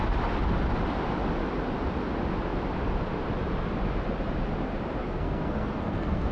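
Steady wind rushing, with low buffeting on the microphone that eases off about half a second in.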